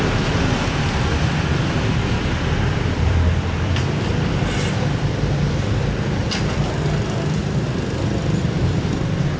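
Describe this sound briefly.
Steady rumbling noise of passing road traffic, with a few faint clicks over it.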